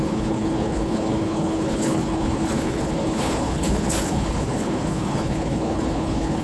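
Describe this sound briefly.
Concrete mixer truck's diesel engine running at a steady speed, an even hum with no change in pitch, during a concrete pour. A few short sharp knocks are heard over it.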